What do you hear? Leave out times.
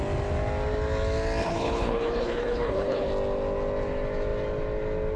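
BMW engine heard from inside the car, accelerating moderately.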